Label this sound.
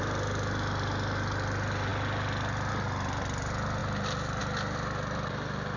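lawn mower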